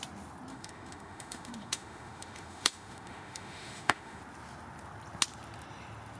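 A series of sharp, irregular snaps or cracks, about six strong ones and a few faint ones over several seconds, over a steady background hiss.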